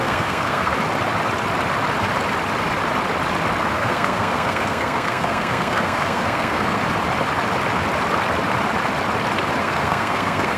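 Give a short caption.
Water from a small cascade pouring off a rocky bank into a shallow, clear stream, giving a steady, unbroken splashing and rushing.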